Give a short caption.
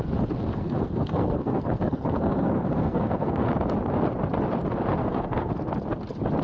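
Wind buffeting the microphone over the steady rattle and rumble of a light horse-drawn training cart rolling along a sandy dirt track behind a trotting horse, with a constant patter of small clicks and knocks.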